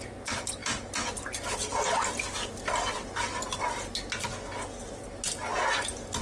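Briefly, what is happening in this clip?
A spoon stirring a thin, liquid mix of rice, cream of mushroom soup and water in a Ninja Foodi's cooking pot: a wet sloshing with frequent, irregular sharp clicks and scrapes as the spoon hits the pot.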